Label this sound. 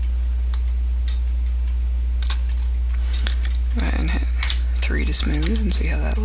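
computer mouse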